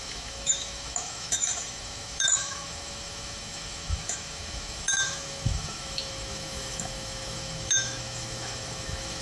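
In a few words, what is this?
fork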